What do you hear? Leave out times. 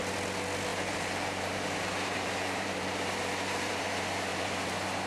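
Bobcat A300 skid steer's diesel engine running steadily under work as the machine drives and handles brush with its hydraulic grapple, with a steady whine over the drone.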